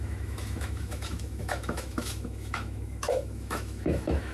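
Wooden spoon tapping and scraping against a plastic jug and a glass jar of coffee grounds: a scatter of light clicks, with two louder knocks about four seconds in.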